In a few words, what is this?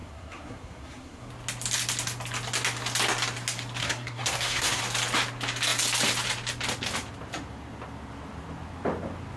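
plastic wrap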